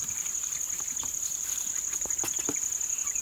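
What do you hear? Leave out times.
Steady, high-pitched chirring of insects in the grass and trees.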